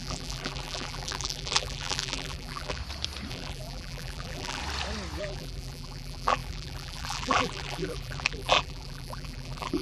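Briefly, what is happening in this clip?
Boxer dog swimming in shallow sea water, with short, faint splashes from its paddling scattered over a steady low hum.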